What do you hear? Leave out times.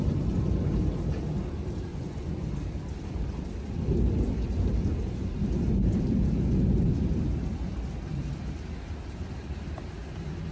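Thunderstorm noise.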